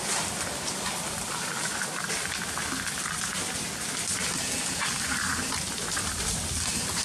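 Light, scattered ticks and crunches of macaques moving over loose gravel, with a few faint, short high squeaks.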